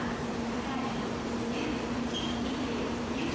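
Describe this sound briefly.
A stationary 700-series Rail Star shinkansen humming steadily at a station platform, its onboard equipment holding one constant low tone over a bed of platform noise.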